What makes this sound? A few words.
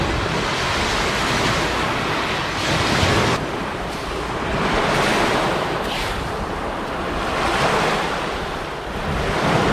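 ocean waves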